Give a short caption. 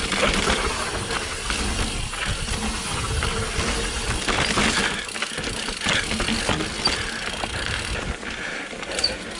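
Mountain bike riding a dirt trail: a steady low rumble of tyre and wind noise, with frequent clicks and knocks as the bike rattles over bumps.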